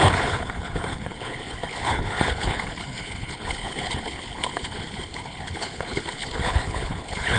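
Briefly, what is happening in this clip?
A hooked sockeye salmon splashing at the water's surface beside the boat while being played on a fly line: a few irregular splashes over a steady wash of water and wind.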